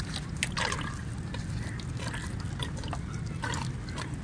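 Water trickling and dripping from a plastic bottle with a perforated cap onto potting soil and tomato leaves, in irregular little splashes.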